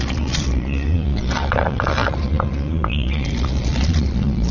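Fingers pressing and rustling in the soil and leaves of a potted moss rose, with a few faint clicks about halfway through.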